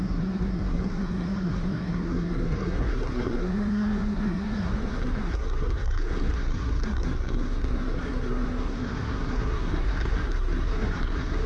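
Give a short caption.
Suzuki Hayabusa Gen3's 1340 cc inline-four engine pulling in sixth gear at high motorway speed, its note rising slowly as the bike accelerates, under a heavy rush of wind noise.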